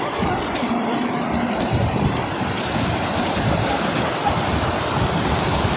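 Steady rushing of a hill river's flowing water, an even hiss.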